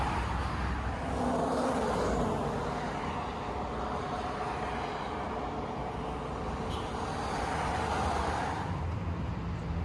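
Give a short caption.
Road traffic: a steady low engine hum with vehicles passing by, swelling and fading several times.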